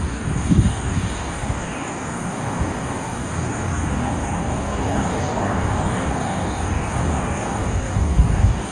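Dawn ambience in the tropics: a steady high-pitched insect chorus, with scattered short falling bird chirps over it. Low rumbling bumps about half a second in and again near the end.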